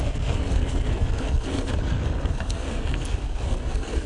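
Mountain bike riding fast down a dirt trail: a steady heavy rush of wind buffeting a chest-mounted action camera's microphone, over tyre rumble, with scattered clicks and rattles from the bike.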